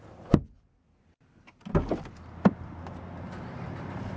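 A sharp click, then a low thump and a couple of clicks as the Hyundai Genesis Coupe's door is unlatched and pushed open, followed by a steady background noise that grows louder as the door opens.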